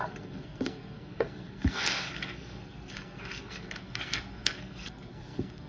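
A printed paper sheet being handled and smoothed by hand on a tabletop: a scattered series of sharp crinkles and taps, with a short swish about two seconds in.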